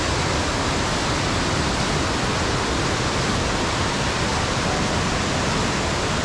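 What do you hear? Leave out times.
Steady roar of a waterfall, a dense rushing hiss of falling water.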